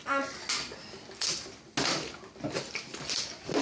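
A partly filled plastic water bottle, tossed in a bottle flip, strikes the wooden tabletop with a sharp knock about halfway through and falls onto its side, a failed flip. A second, heavier knock comes near the end.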